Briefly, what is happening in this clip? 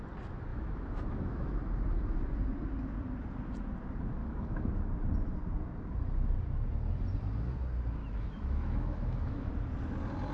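City street traffic: the steady rumble of passing cars and other road vehicles.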